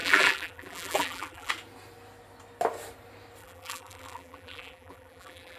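A cardboard box of Hornady bullets being handled and opened: a short scrape and rustle of cardboard near the start, then a few light clicks and knocks as the box and bullets are set down.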